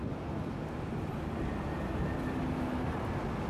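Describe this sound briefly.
Hong Kong double-decker tram running through city traffic, heard on board: a steady mix of the tram's running noise and road traffic.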